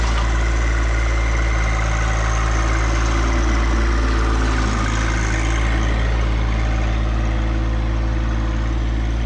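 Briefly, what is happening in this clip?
John Deere 2025R compact tractor's three-cylinder diesel engine running steadily while the loader-mounted landscape rake pushes leaves, with a higher whine that rises and falls.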